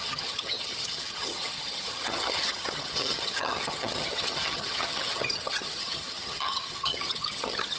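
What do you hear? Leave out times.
Scattered light clinks and knocks of drinking glasses as drinks are poured and handed round, a few sharp chinks spread out over a faint background hiss.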